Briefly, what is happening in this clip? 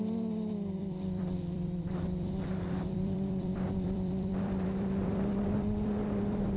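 Flip FPV quadcopter's brushless motors and propellers whining steadily, heard close up from a camera mounted on the frame. The pitch lifts slightly a few times as the throttle changes.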